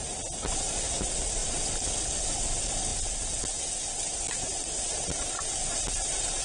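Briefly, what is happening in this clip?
Steady hiss of rain falling.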